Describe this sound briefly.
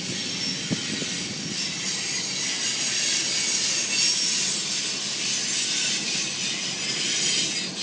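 Freight train of tank cars and open hopper cars rolling past on the rails.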